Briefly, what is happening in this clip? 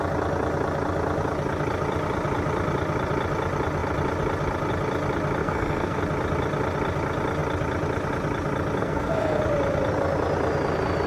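Large battery-powered RC tractor truck's sound unit playing a heavy diesel truck engine running steadily at idle. A few turbo-style whistles fall in pitch.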